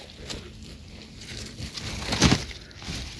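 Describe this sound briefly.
Dry fallen leaves and litter crunching and crackling in irregular bursts under footsteps and a hand brushing through them.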